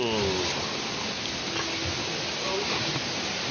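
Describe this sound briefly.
A steady rushing hiss.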